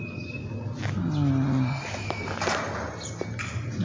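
Light knocks and taps on a building site, with a short voice call about halfway through and a thin, steady high whistling tone near the start.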